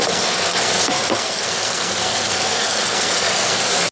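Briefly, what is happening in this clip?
Lamb cubes sizzling in melted tail fat in a frying pan.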